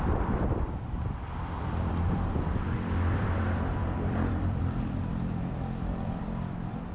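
Road traffic: a motor vehicle's engine running close by with a steady low hum that cuts off a little after four and a half seconds in, over a continuous hiss of passing traffic.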